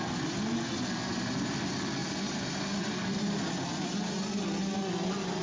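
Several small youth motocross bikes (50 to 85cc two-strokes) racing on a dirt track, their engines revving up and falling back over one another.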